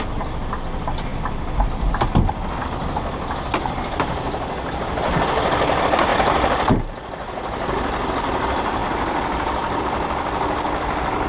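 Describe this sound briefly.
Scania grab lorry's diesel engine running, heard in several short clips, with the sound changing abruptly at each cut.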